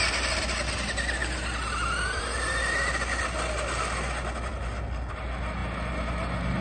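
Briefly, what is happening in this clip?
Radio Shack 4X4 Off Roader RC truck driving on asphalt, its battery-powered electric motor and gears whining, the pitch rising and falling as it speeds up and slows.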